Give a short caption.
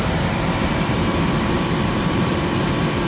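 Tecnam light aircraft's propeller engine running steadily in cruise flight, heard from inside the cockpit with a constant rush of wind.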